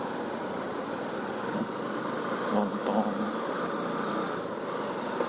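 Motorcycle engine running at low, steady riding speed with road and wind noise, heard from the bike itself.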